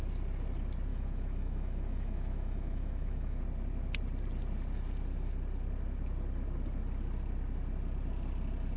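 Fishing boat's engine running with a steady, loud low rumble. Two sharp clicks, one near the middle and one near the end.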